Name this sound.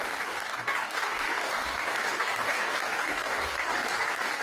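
applause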